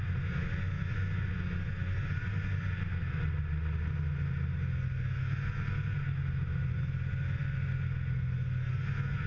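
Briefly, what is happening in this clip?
Arctic Cat snowmobile engine running hard under way, its pitch rising and falling again and again as the throttle is worked, picked up from a handlebar-mounted camera.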